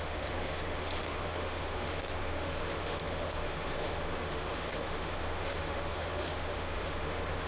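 Close-miked chewing of a crunchy hard-shell taco: a bite, then scattered crisp crunches as it is chewed, over a steady low hum.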